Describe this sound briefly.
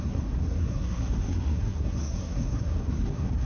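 Steady low rumble of a car driving slowly on an icy, snow-covered highway, heard from inside the cabin.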